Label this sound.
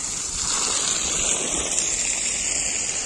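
water hose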